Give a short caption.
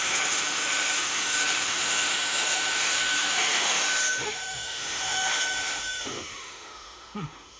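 Cordless electric air duster on its high setting: its high-speed motor whines steadily under a strong rush of air as it blows dust out of a keyboard.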